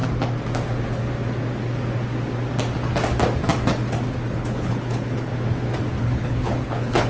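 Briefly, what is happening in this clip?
Cats scampering after a laser dot.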